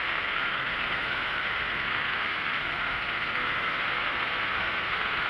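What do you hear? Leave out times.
Yamaha XVS 1300A Midnight Star's V-twin with a Vance & Hines Pro Pipe 2-into-1 exhaust, heard from on board.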